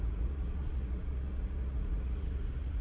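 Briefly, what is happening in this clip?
Dennis Enviro500 MMC double-decker bus engine running steadily, heard from inside the bus as a constant low drone.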